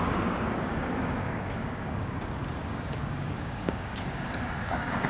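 Steady street traffic noise from passing cars, with a few faint clicks. The sound cuts off abruptly at the end.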